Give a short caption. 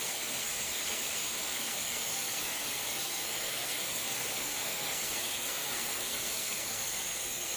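Band sawmill running steadily while its vertical blade cuts through a teak beam: a continuous whirr of motor and blade.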